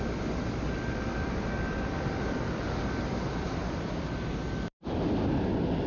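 Wind buffeting the microphone over the steady wash of surf on the beach, with a brief total dropout about four and a half seconds in.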